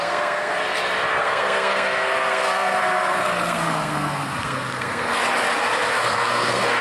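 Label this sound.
race car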